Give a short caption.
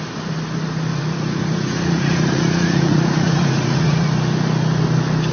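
A motor vehicle engine running steadily with a low hum.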